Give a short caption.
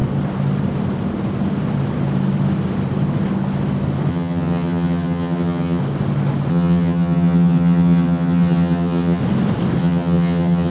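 Outboard motors of passing boats running at low speed.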